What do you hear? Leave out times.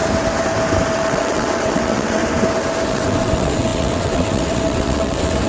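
Liugong motor grader's diesel engine running steadily as it works gravel, with scattered clanks and knocks and a steady whine that comes and goes.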